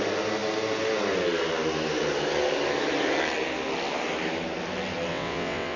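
Four speedway bikes racing, their 500 cc single-cylinder methanol engines running hard. Several engine notes overlap, dipping in pitch about half a second in and climbing again as the bikes power on.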